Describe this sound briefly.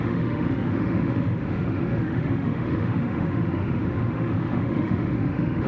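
Steady car road and engine noise heard from inside the cabin while driving at highway speed, a low even drone.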